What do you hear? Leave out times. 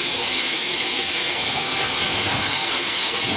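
Large vertical band saw running steadily and ripping logs lengthwise into beams: a loud, continuous hiss of blade and sawdust.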